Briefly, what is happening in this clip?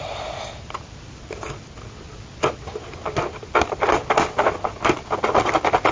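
Packaging of a DVD box set being handled and worked open.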